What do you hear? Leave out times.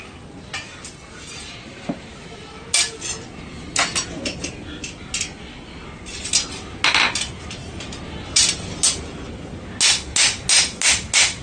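Blacksmith's hand hammer striking a blade of leaf-spring steel on an anvil.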